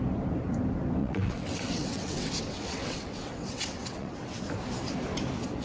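Pen scratching on paper in many short, quick drawing strokes, after a single knock about a second in.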